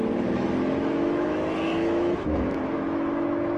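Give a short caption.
Pagani Huayra's twin-turbo 6.0-litre Mercedes-AMG M158 V12 accelerating away.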